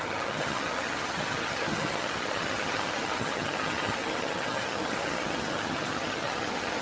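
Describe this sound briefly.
Steady rush of sea surf, with wind gusting on the microphone.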